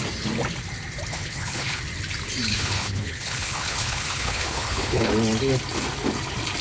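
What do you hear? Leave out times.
Water running in a steady stream from a tap and splashing into a basin as peeled sugarcane stalks are rinsed under it by hand, with scattered knocks of the stalks against each other. A low steady hum sits underneath.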